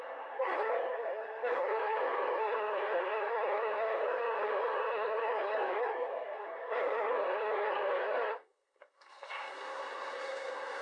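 Lionel 671 S-2 steam turbine model locomotive's whistle blowing: a short blast about half a second in, a long blast of about four seconds, then one more of under two seconds. After a brief silence it sets off with a steady running sound.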